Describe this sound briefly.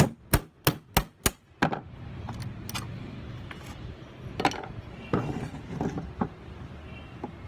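Hammer blows on a metal chisel held against a bamboo tube, cutting it open along a row of drilled holes. The sharp strikes come irregularly.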